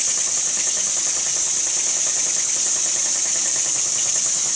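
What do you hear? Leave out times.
Small scratch-built oscillating-cylinder model marine steam engine running on steam: a loud, steady hiss of steam with a fast, fine beat from the engine's exhaust.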